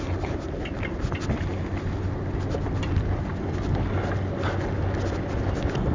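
Bicycle rolling along a rough, patched asphalt road: a steady low rolling noise with scattered light clicks and rattles.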